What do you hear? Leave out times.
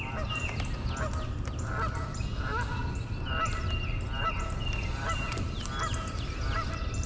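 A flock of geese honking.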